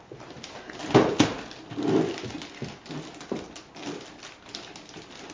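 Handling of a large wrapped gift box: two sharp knocks about a second in as it is set down, then scattered rustling and knocks of wrapping paper and ribbon as a child tugs at it.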